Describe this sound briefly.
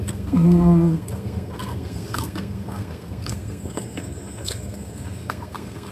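Close-up chewing and biting of French fries eaten by hand, with many small wet mouth clicks and smacks.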